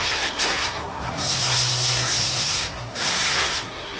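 A hand-held pad rubbed back and forth over the metal bed of a woodworking jointer, buffing off paste wax, in three scrubbing strokes of a second or so with short pauses between them. A faint steady low hum runs underneath.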